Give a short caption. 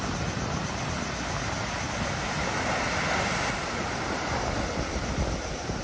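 Sea surf breaking and washing up a sandy beach, swelling and easing as each wave comes in, with wind buffeting the microphone.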